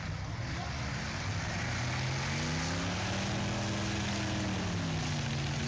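Demolition derby cars' V8 engines running and revving, the engine pitch climbing, dropping back and climbing again near the end, within a dense rough noise.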